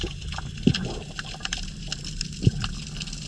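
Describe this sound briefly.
Underwater sound heard through a camera in the sea.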